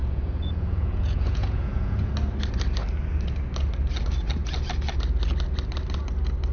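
Airsoft guns firing in a game: rapid, irregular clicks of shots, starting about a second in and coming thick and fast, over a steady low rumble.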